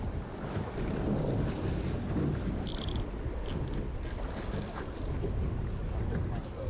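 Strong wind buffeting the microphone, a steady low rumbling rush, with a few faint brief clicks about three and four seconds in.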